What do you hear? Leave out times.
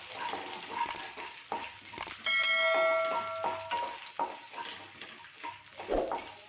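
Wooden spatula stirring and scraping peanuts, roasted gram and curry leaves frying in a little oil in a nonstick kadai: light sizzling with many small knocks of nuts and spatula against the pan.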